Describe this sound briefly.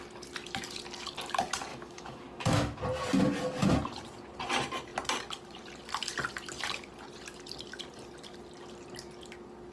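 Dishes being washed by hand in a stainless steel sink: water splashing and dripping as a dishcloth wipes a plate, with a few sharp knocks of dishware against the sink.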